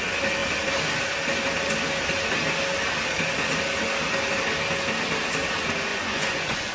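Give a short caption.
Drill press running under load, its large twist drill boring into a solid steel shaft.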